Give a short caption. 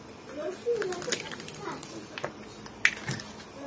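Two raw eggs being cracked open and dropped into a bowl of grated potato.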